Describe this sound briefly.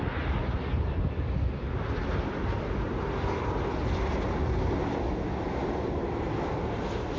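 Jet engines of a British Airways Boeing 777 airliner on final approach, coming in low and touching down on the runway, heard as a loud, steady rush of jet noise.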